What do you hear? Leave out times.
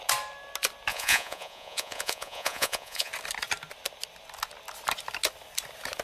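Vintage transistor radio's static.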